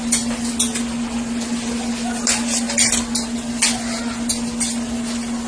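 Serving spoon and plastic plates and bowls clinking and scraping as food is dished out: a scatter of sharp, irregular clicks over a steady low hum.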